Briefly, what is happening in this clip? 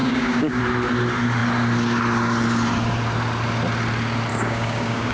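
Car engine running steadily as heard from inside the car, its hum sinking slightly in pitch as the car slows.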